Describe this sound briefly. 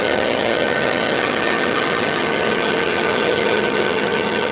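Metal lathe running, its drive gears whining in several steady tones as the chuck turns a metal workpiece.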